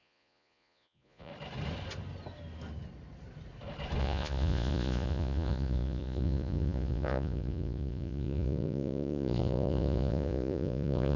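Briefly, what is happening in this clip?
Birds chirping with two pairs of short thuds of car doors being shut.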